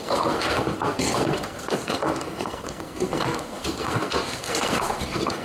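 Plastic lower grille of a Tesla Model 3 front bumper being handled and pressed into the bumper cover: light, scattered clicks and knocks of plastic on plastic at irregular intervals.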